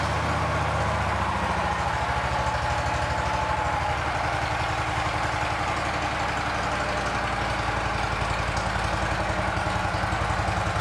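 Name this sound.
motorcycle engine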